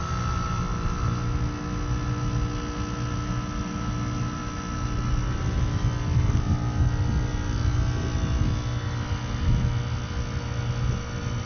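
2006 3-ton Heil heat pump outdoor unit running: a steady mechanical hum with a few steady tones over a low rumble. The rumble gets louder and uneven in the second half.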